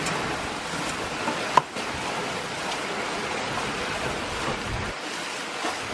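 Rushing water of a sailing catamaran's wake under way, with wind buffeting the microphone. A single sharp knock comes a little over a second in.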